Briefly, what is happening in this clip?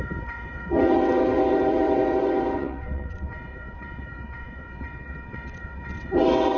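Canadian Pacific GE ES44AC diesel locomotive's air horn sounding the grade-crossing signal: long, long, short, long. Under it a level-crossing warning bell rings steadily.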